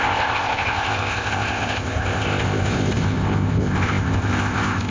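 Ural army truck carrying a Grad-type rocket launcher, its engine running steadily with a deep, even hum.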